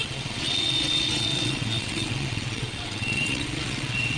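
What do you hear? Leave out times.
Busy street traffic: a steady rumble of car and motorbike engines.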